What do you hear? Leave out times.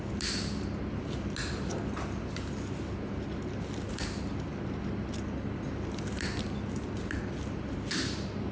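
Metal cutting pliers snipping and cracking off pieces of a thick, crumbly nail: about seven sharp snaps at irregular intervals over a faint steady hum.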